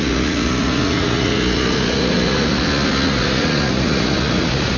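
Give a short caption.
Ducati Panigale V4 sportbike heard from onboard while ridden hard: the V4 engine's note climbs and falls with the throttle and gear changes, over wind rush on the microphone.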